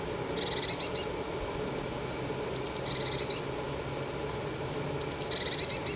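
A small songbird sings the same short phrase three times: a few quick high notes, then a fast trill. A faint low steady hum sits underneath.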